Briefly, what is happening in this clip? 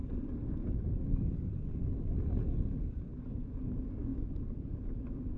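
Mountain bike riding fast over dirt singletrack: steady wind rush on the camera microphone and tyre rumble, with scattered knocks and rattles from the bike going over bumps.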